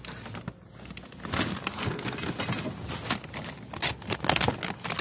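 A bag rustling and crinkling while it is handled, with many irregular clicks and knocks of hard objects. It picks up about one and a half seconds in.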